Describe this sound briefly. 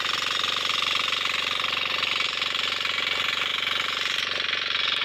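6 hp single-cylinder diesel engine of a walk-behind power weeder running steadily under load as the weeder cultivates the soil.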